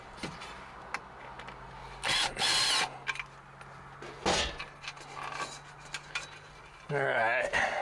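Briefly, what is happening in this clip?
Interior trim panels and fittings in a truck cab being pried, pulled and handled, heard as several short bursts of clatter and scraping over a low steady hum.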